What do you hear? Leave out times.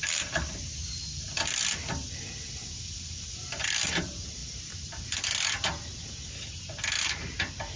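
Socket ratchet clicking as a bolt is run in on a Ford F150's front brake caliper.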